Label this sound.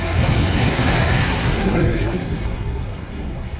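diesel railcar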